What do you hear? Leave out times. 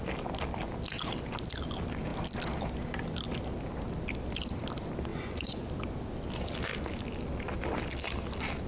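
Close-miked eating of a cheeseburger and fries: bites and chewing with many irregular crisp crunches and wet mouth clicks.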